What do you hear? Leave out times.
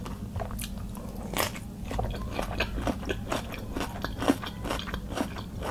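Close-miked chewing of raw cucumber and carrot salad, with many sharp, irregular crunches.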